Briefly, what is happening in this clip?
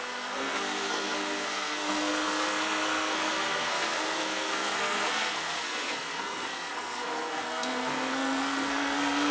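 Porsche Cayman race car's flat-six engine heard from inside the cockpit, pulling hard up through the gears. Its pitch climbs steadily and drops back at each gear change, several times over.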